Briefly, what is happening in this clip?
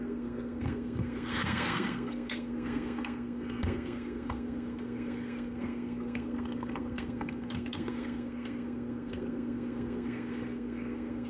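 Spatula stirring cold process soap batter in plastic pitchers: soft scattered taps and scrapes against the plastic.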